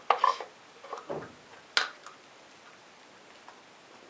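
Wooden flaps, lids and pegs of a Pauli's Commander dog puzzle toy clacking as a dog noses and flips them: a quick cluster of sharp wooden knocks at the start, a few softer ones about a second in and one more at two seconds.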